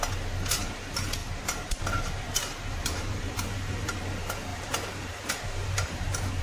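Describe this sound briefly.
Peanuts frying in hot oil in an aluminium kadhai, stirred with a perforated steel skimmer that clicks and scrapes against the pan many times, over a faint sizzle. A steady low hum runs underneath.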